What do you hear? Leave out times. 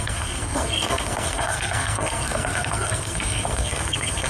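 Ducklings faintly peeping and pecking grain in a plastic basin, with many quick sharp ticks of beaks against the plastic.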